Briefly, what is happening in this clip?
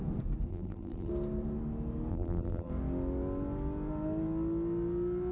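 Porsche 911 GT3 RS's 4.0-litre naturally aspirated flat-six, heard from inside the cabin, accelerating hard. The pitch climbs and drops sharply at each upshift of the seven-speed PDK gearbox.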